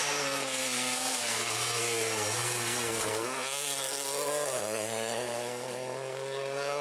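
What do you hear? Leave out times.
Peugeot 208 Rally4 rally car's turbocharged three-cylinder engine pulling hard, its pitch climbing and dropping back in steps as it shifts through the gears, over several passes cut together.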